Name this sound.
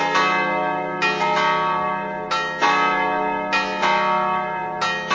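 church bell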